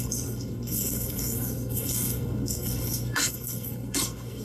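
Pancit bihon noodles, shrimp and vegetables being stirred and tossed with a cooking utensil in a pot, with a soft steady hiss. The utensil clicks sharply against the pot twice, about three and a half and four seconds in.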